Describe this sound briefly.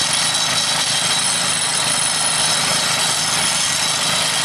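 Road line-marking machine running as it sprays water-based marking paint: a steady, loud mechanical racket of its motor and paint pump.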